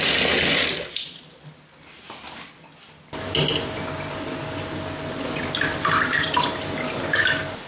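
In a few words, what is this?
water tap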